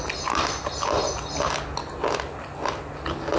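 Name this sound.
slate chewing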